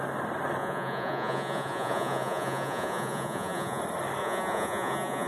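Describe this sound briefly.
A news helicopter running steadily overhead: a constant loud rotor-and-turbine noise.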